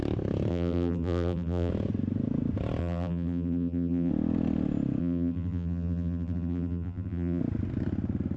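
A 250cc dirt bike's engine running at low speed, its revs rising and falling as it picks its way up a rocky trail. Several sharp knocks and rattles from the bike jolting over rocks come in the first few seconds.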